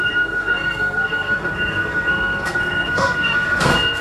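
CAF Civia electric multiple unit with Siemens traction converters: a steady high electrical whine over low train rumble, with a higher tone pulsing a little over twice a second. Two knocks come near the end.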